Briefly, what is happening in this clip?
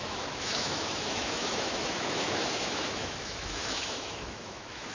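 Sea water rushing and churning in a moving ship's wake, with wind buffeting the microphone; the rush swells and eases in surges.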